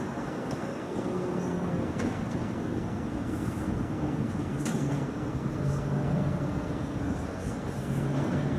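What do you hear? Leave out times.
A tram running on its rails, heard from inside the car: a steady rumble of wheels and running gear with a motor hum that shifts in pitch.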